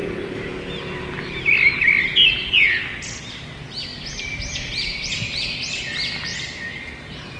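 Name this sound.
bird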